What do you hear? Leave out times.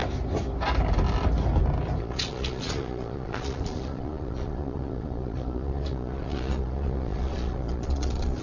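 Handling noises: scattered light clicks and short rustling scrapes over a steady low hum.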